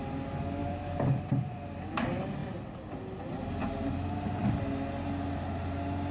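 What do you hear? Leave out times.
Side-loader garbage truck's diesel engine approaching and growing steadily louder.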